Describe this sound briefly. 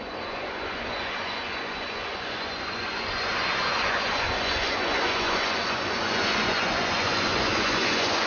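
Boeing 767-300 jet airliner landing: the noise of its twin turbofan engines grows as it approaches.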